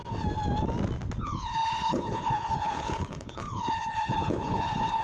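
Howling Wolves 30-shot whistle cake firing: shot after shot of shrill whistles, each starting a little high and dropping to a steady pitch for a second or so, about three overlapping in turn. Beneath them run the pops and rush of the shells and their small bursts.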